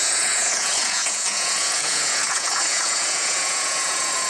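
Steady, loud hissing noise with no breaks, and a faint steady tone under it near the end.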